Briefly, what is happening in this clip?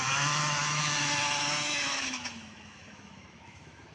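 Dirt bike and snowmobile engines revving and running at speed across ice.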